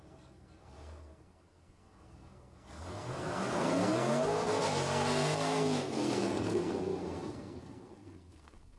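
LS-swapped Ford Ranger's 4.8 Vortec V8 at full throttle: about two and a half seconds in it revs up hard, climbing steeply in pitch, then levels and falls away over the next few seconds. This is a test hit of the new tune, with the shift point raised to 6,000 RPM.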